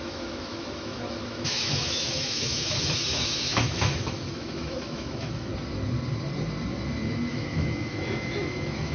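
Pneumatic passenger doors of a VMZ-5298.01 trolleybus opening: a sudden burst of air hiss about one and a half seconds in, lasting about two seconds and ending in two clunks as the door leaves reach their stops, over the steady hum of the standing trolleybus.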